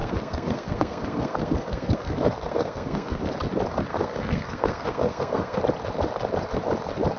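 Footsteps crunching on a thin layer of snow on a path, with wind rumbling on the microphone.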